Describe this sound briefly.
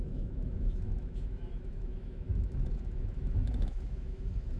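Car driving on city streets, heard from inside the cabin: a steady low rumble of engine and road noise.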